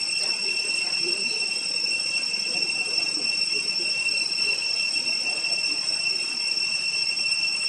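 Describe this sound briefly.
A steady, unbroken high-pitched insect drone over a faint, irregular low background murmur.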